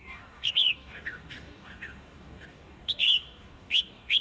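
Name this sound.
bulbul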